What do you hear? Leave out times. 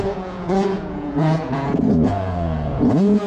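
Yamaha YZ125 two-stroke dirt bike engine revving up and down over and over as it is ridden, its pitch repeatedly falling and jumping back up.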